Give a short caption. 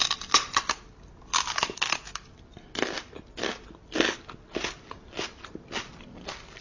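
Crisp crunching, as of crunchy food being chewed close to the microphone.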